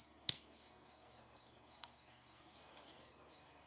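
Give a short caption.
The back of a hatchet knocking stakes into the ground.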